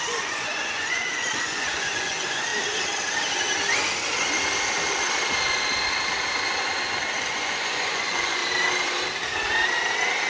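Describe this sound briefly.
Electric motors and geartrains of RC crawler trucks whining, several tones at once, the pitch rising and falling with the throttle.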